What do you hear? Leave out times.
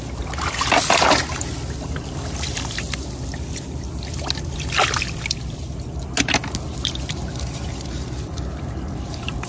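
Hands splashing and sloshing in shallow, muddy rice-field water while snails are picked out by hand, with irregular small splashes.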